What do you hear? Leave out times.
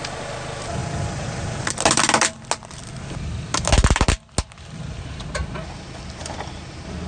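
Car tyre rolling slowly over small objects on asphalt and crushing them, with the car's engine running, in several separate takes. Several sudden loud cracks and crunches as things break under the tyre.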